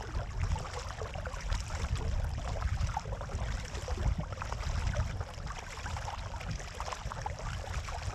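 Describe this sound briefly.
Water rushing and splashing along a kayak's hull as it is paddled, with paddle strokes dipping in, over a steady low rumble of wind on the microphone.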